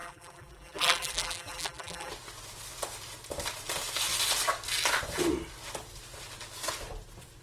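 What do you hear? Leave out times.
Plastic packaging wrap rustling and crinkling as it is pulled and crushed off a parcel by hand, in irregular rustles that rise and fall.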